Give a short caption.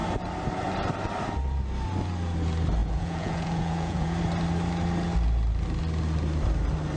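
Lamborghini V12 engine heard from inside the cabin under hard driving.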